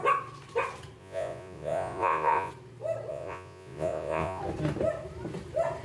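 A dog barking over and over in short, quick barks, two or three a second.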